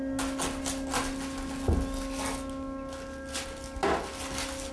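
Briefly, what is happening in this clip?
A steady low hum made of several held tones.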